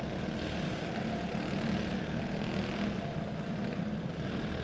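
Small single-cylinder clone four-stroke racing kart engines running steadily at low speed, with no revving.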